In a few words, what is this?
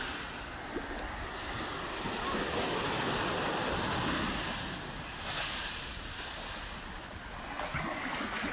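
ocean waves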